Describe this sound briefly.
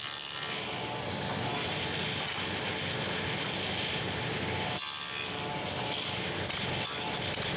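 Table saw with a dado blade stack running and cutting into a dense wenge leg to form a tenon, a steady motor hum with the rasp of the blade in the wood.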